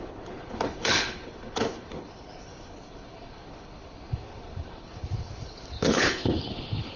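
Sharp metallic clacks from a Yugoslav Mauser M48A bolt-action rifle being handled between shots: a loud clack about half a second in with a lighter one just after, then another pair about five and a half seconds in with a brief metallic ring.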